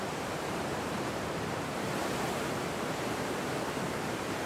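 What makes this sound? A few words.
ocean waves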